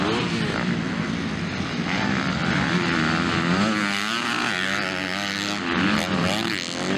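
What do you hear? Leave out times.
Several MX2-class motocross bikes racing. Their engines rev up and down over and over as the riders work the throttle through corners and jumps.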